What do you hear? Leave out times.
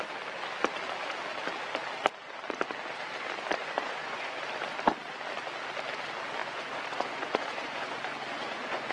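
Rain falling on leaves: a steady hiss dotted with the sharp ticks of single drops.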